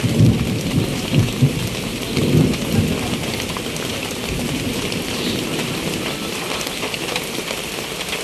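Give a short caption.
Heavy rain falling steadily on a tin roof, a tarp awning and a wet road.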